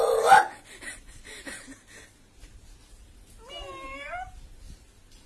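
A boy imitating a cat: two drawn-out, wavering meows in the second half, the second running on past the end. A short loud vocal burst comes right at the start.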